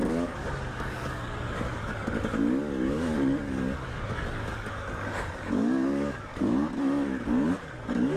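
KTM 300 two-stroke enduro bike's engine revving in repeated bursts, its pitch swinging up and down as the throttle is opened and closed, with wind noise on the microphone.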